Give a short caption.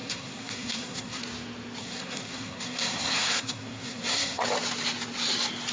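Snap-off utility knife blade slicing through a foam wing: irregular scratching and creaking of the blade in the foam, with a few sharp clicks, over a steady low hum.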